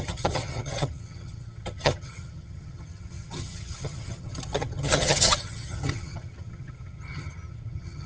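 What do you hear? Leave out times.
Boxed Funko Pop figures being handled and shifted on a shop shelf: scattered clicks, knocks and rustling scrapes of cardboard and plastic-window boxes, over a steady low hum.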